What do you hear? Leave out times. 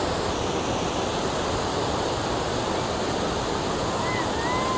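Whitewater rapids on a river, rushing steadily with churning water.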